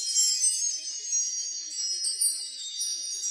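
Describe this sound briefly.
Wind chimes tinkling continuously as a looped background track.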